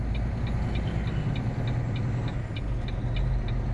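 Semi truck's diesel engine running steadily, heard from inside the cab, with a light regular ticking at about three ticks a second.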